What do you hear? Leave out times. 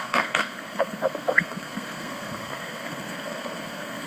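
Seven-week-old puppies whimpering, with short, high, rising whines and squeaks.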